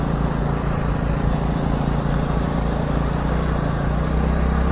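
A vehicle engine running steadily on the move, with road noise. The low hum grows a little louder about four seconds in.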